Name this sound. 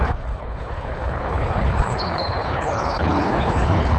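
traffic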